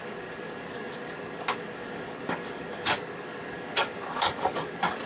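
Tools and small parts handled on a workbench: about seven irregular sharp clicks and taps, the loudest about four and a half seconds in.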